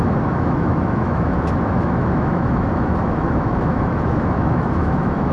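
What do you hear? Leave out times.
Steady in-flight noise of an Embraer E145 regional jet heard inside the aircraft: the even rush of airflow and its twin rear-mounted turbofan engines, with no change in level.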